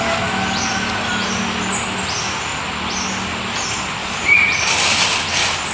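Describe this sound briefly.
Birds calling in dense vegetation: a regular series of short high chirps, with a few louder whistled notes, over a steady low hum.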